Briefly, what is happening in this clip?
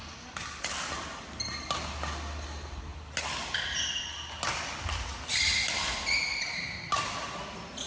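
Badminton rally.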